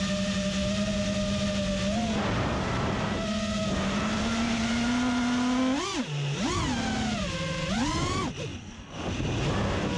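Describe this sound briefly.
FPV drone's electric motors and propellers buzzing at a steady pitch.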